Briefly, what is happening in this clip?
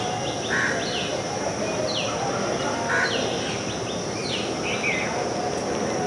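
Small birds chirping repeatedly, each call a short, quickly falling note, over a steady high insect drone.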